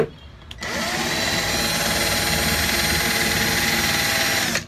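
A Ryobi 12-volt cordless drill driver drills into a wooden board. Its motor spins up over the first moment, runs at a steady whine for about four seconds, then stops.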